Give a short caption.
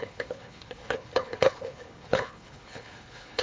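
Pembroke Welsh Corgi licking its emptied stainless steel food bowl and the feeding tray under it, the bowl clinking and knocking against the tray as its tongue and nose push it about. The clinks come in irregular clusters.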